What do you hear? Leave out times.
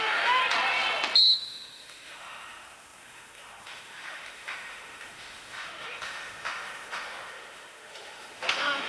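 Basketball dribbling and bouncing on a hardwood gym floor amid crowd chatter.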